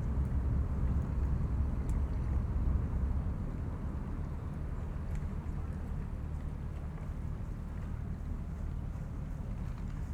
berlin, plänterwald: spreeufer - coal freighter breaking ice
Berlin Plänterwald, cold winter Sunday afternoon. a coal freighter on its way to the nearby heating plant breaks the ice on river spree, then continues the transport.
(Sony PCM D50, DPA4060)